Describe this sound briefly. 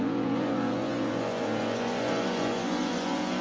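Outlaw 4x4 pulling truck's engine revving up and held at high rpm under full throttle as it drags the sled.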